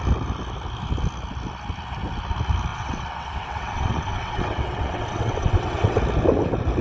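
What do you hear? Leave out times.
Kubota M6040 tractor's four-cylinder diesel engine running steadily under load while pulling a disc plough through dry soil, growing louder as the tractor comes close.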